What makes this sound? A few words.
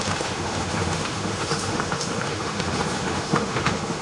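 simmering pot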